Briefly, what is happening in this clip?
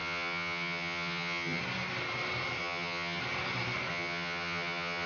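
Oster countertop blender running steadily at full speed, blending a banana and almond drink, with a constant high motor whine.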